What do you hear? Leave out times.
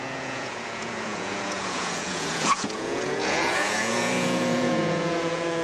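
Two-stroke scooter engines at high revs, heard from a moving scooter.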